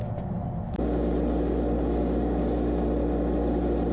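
Airbrush spraying in short on-off passes as the trigger is worked, a hiss that starts and stops every half second to a second, over a steady motor hum that sets in about a second in.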